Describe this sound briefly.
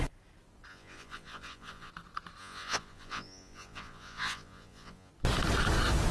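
Handling noise from a handheld camera: a few knocks and rustles over the outdoor background.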